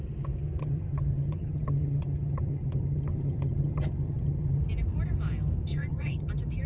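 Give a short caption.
Car cabin sound while driving.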